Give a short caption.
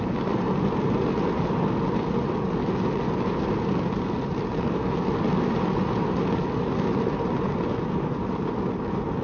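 Heavy rain falling on a car's roof and windshield, heard from inside the cabin as a steady, even rushing noise.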